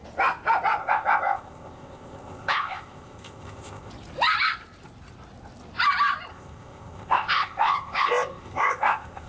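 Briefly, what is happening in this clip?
A dog barking in fairly high-pitched bursts.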